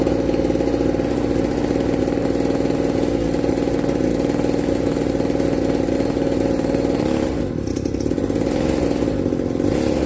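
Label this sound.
scooter engine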